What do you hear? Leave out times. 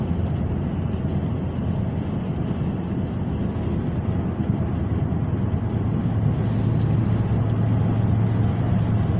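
Steady low road and engine noise heard inside a moving car.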